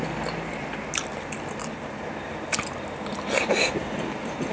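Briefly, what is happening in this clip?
Close-miked eating sounds of a man having soup and beef: chewing, sipping broth and sharp mouth clicks and smacks scattered throughout.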